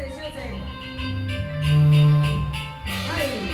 Taoyuan Village, Beitou - Taiwanese opera
Taiwanese Opera, Zoom H4n + Soundman OKM II